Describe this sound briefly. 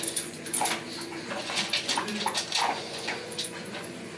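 A miniature schnauzer eating dry kibble from a plastic bowl. It makes irregular crunching and clicking sounds, and the bowl knocks and scrapes on the tile as the dog pushes it along.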